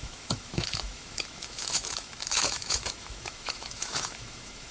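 Foil wrapper of a 2009 Bowman Draft baseball card pack crinkling and tearing as it is peeled open by hand: a scatter of short crackles, loudest about two and a half seconds in.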